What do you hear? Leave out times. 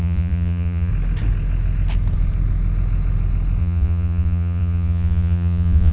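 Heavy diesel earthmoving machinery running: a loud, steady low engine drone.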